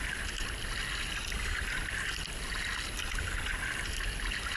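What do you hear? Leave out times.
Kayak paddle strokes on a river: a steady wash and trickle of water around the hull.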